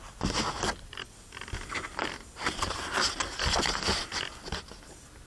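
Irregular crackling and scraping noises, several short clusters of them with the densest in the middle.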